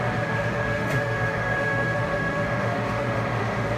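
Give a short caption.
Supermax YC-2VAS vertical milling machine running under power: a steady mechanical hum with a high, even whine that shifts slightly in pitch a few times.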